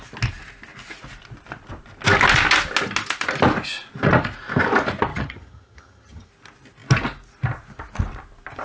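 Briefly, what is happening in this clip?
Hard plastic clicks, knocks and clatter from a Bosch cordless reciprocating saw being taken apart: its clamshell housing is unscrewed and separated and the metal gearbox and motor assembly lifted out. Scattered single knocks.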